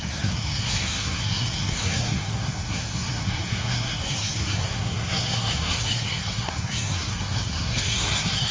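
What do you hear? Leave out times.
Outdoor forest ambience.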